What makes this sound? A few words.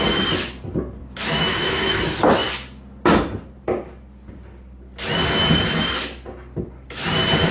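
cordless drill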